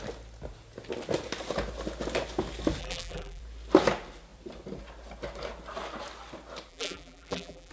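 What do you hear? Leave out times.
Foil wrappers of 2019 Panini Certified football card packs being crinkled and torn open by hand, in irregular clusters with quieter gaps.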